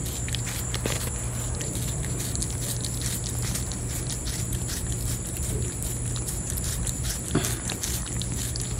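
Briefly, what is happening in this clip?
Cat licking and chewing a watermelon slice: faint, irregular wet smacks and clicks, a few a little louder than the rest, over a steady low hum.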